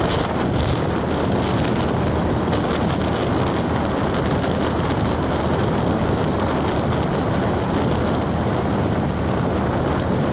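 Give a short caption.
A vehicle driving along at a steady pace, its engine hum and road noise running evenly.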